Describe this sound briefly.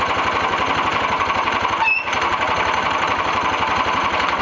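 Small gasoline engine of a portable band sawmill running at a steady speed.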